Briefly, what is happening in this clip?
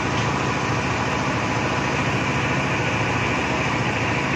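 An engine running steadily at idle, with a constant low hum under an even hiss.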